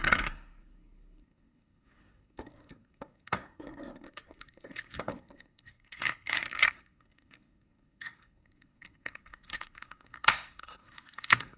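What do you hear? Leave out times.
A crowd of marbles rolling down a wavy serpentine groove in a wooden slope, a steady whir with a clear ringing tone.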